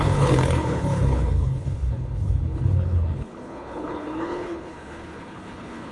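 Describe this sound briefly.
Dodge Challenger SRT's supercharged V8 exhaust idling with a deep rumble, blipped in several quick revs.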